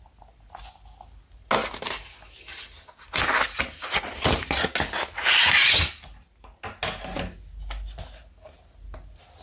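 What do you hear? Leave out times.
Cardboard packaging of an eyeshadow palette being handled: scattered rubbing and tapping noises.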